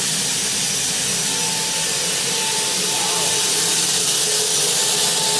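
Gas turbine engine idling: a steady rushing noise with a steady high whine, growing a little louder about three and a half seconds in.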